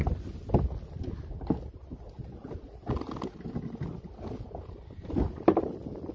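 Irregular knocks and thuds of a large wahoo being handled against a boat's gunwale while the fishing line is cleared from it, over wind rumbling on the microphone.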